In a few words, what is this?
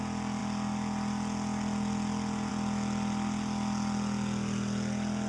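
truck engine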